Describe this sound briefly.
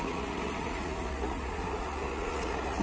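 Komatsu PC71 hydraulic excavator's diesel engine running steadily while the machine digs and moves soil.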